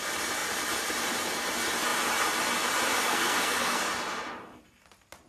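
Ground fountain firework (anar) spraying sparks with a loud, steady hiss that dies away about four and a half seconds in. A single sharp click comes near the end.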